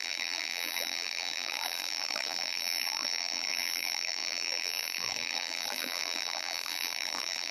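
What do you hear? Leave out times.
Shallow rocky stream running with a steady rush of water, with a few faint splashes and knocks from wading in it. A steady high-pitched chirring runs above it.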